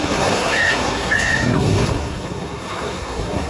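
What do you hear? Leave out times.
Small waves breaking and washing over the sand in shallow surf, with wind on the microphone.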